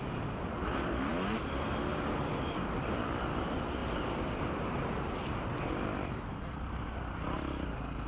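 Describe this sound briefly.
KTM 250 motocross bike's engine under hard riding, the revs rising and falling with the throttle and dropping off briefly a few times as the rider shuts off and shifts.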